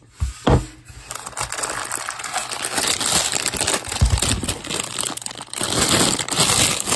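A single sharp knock less than a second in, then clear plastic bag crinkling steadily as hands lift out and handle a wristwatch sealed inside it.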